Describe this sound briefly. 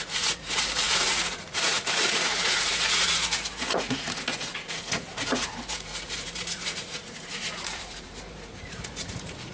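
Paper towel rustling and rubbing as grease is wiped off a plastic fan's screw thread, with scattered light clicks and taps of the plastic parts.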